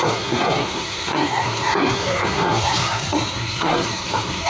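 A spatula scraping and tossing shredded vegetables around a black nonstick wok, about two strokes a second, over the light sizzle of the vegetables frying in oil.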